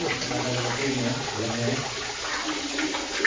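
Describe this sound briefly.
Spring water running steadily through the cave, an even splashing hiss.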